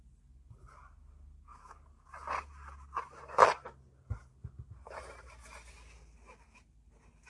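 Scattered rustling and scraping of objects being handled on a desk, with a sharp click about three seconds in and a short dull knock just after.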